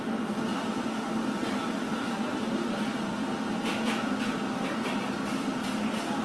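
Steady mechanical hum and rush of commercial kitchen machinery, with a low drone that holds level throughout. A few faint clicks come about three and a half seconds in and again near the end.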